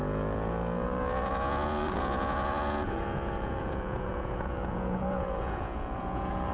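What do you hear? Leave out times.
Yamaha R1's inline-four racing engine heard from onboard, revving up through the gears and dropping off under braking several times.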